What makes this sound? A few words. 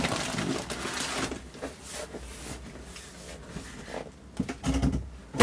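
paper rustling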